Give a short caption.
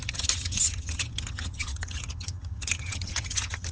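A Yu-Gi-Oh! trading-card booster pack's foil wrapper being torn open and crinkled by hand: a dense run of sharp crackles and rips.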